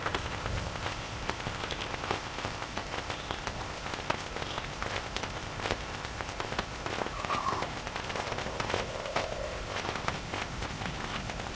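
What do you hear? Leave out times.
Rain falling steadily, a constant hiss scattered with the irregular ticks of individual drops.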